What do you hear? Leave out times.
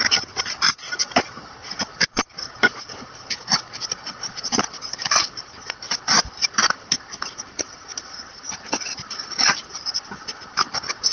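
A hand blade paring shavings off a small softwood block.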